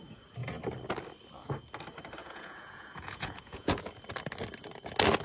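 Irregular clicks and knocks of fishing tackle being handled in a wooden boat, with a louder clatter about five seconds in.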